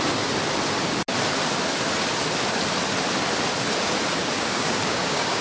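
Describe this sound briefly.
Water running steadily into and over travertine pools in a cave, a loud, even rushing hiss.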